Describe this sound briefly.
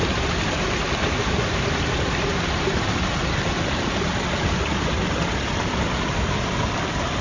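Steady rushing of flowing water, an even hiss with no breaks.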